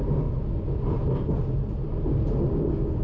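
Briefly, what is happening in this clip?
Detroit People Mover automated train, driven by linear induction motors, running along its elevated track: a steady rumble of the car on the rails.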